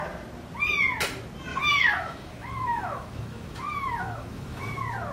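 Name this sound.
kitten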